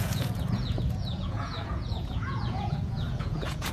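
Birds chirping: many short, high, falling notes, several a second, over a steady low hum, with a few sharp clicks near the end.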